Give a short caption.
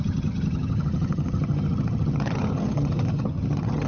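Motorcycle engine idling with repeated throttle blips, the revs rising and falling several times.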